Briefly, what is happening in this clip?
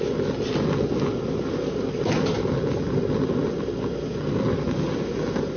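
Metal tongs knocking and clicking against a stainless steel pot while lifting kelp and bonito flakes out of broth.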